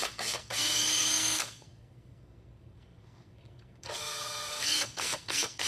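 Makita 18-volt cordless drill boring pilot holes into a solid plastic speaker adapter: a few quick trigger pulses and then a steady whine for about a second, a pause of about two seconds, then another run of pulses and a steady whine near the end.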